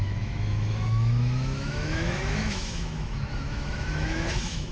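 Ford Escort RS Cosworth's turbocharged four-cylinder engine, heard inside the cabin, accelerating hard twice with the pitch climbing each time. Each pull breaks off with a short rush of noise as the driver changes gear, about two and a half seconds in and again near the end.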